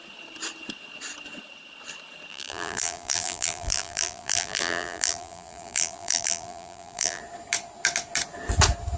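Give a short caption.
Buttons on a four-button RF keyfob remote (2262-encoder transmitter) being pressed over and over: sharp single clicks at irregular intervals.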